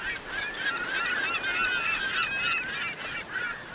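A flock of birds calling: many short honking calls overlap each other, thinning out near the end.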